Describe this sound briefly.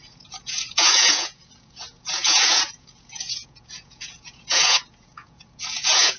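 Tissue paper being torn by hand into pieces: a dozen or so short rips and rustles at irregular intervals.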